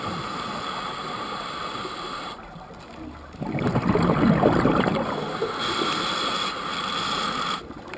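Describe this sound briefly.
Scuba diver breathing through a regulator, heard underwater through the camera housing.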